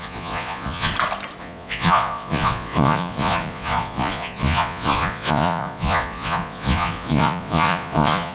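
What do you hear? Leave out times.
Hand squelching raw chicken pieces through an egg-and-yogurt mixture in a stainless steel bowl.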